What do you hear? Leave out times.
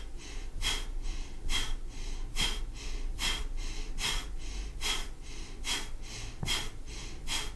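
A woman doing Kapalabhati (breath of fire) breathwork: quick, forceful exhales through the nose, each snapped out by the belly, with passive inhales between, in a steady, even rhythm.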